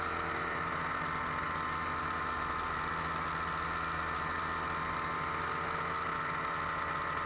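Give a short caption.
Blackhawk paramotor's engine and propeller running steadily at cruise in flight, loud and even.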